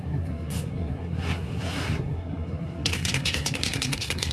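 Aerosol spray-paint can being shaken, its mixing ball rattling rapidly for about the last second and a half, after a few light knocks of handling. Under it runs the steady hum of the spray booth's exhaust fan.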